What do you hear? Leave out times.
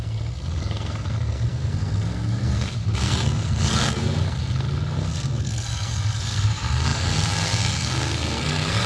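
Several demolition derby cars' engines running and revving hard, their pitch repeatedly rising and falling over a steady low drone.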